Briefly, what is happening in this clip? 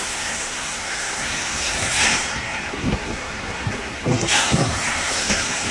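Narrow-gauge steam locomotive hissing steadily as it moves slowly forward.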